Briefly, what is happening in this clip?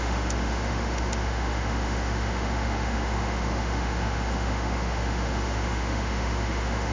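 Steady low machine hum with a few faint steady tones above it, unchanging throughout.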